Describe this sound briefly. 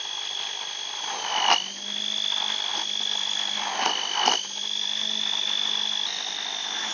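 An immersion blender runs in a saucepan of strawberry and sour-cherry purée, its motor a steady high whine.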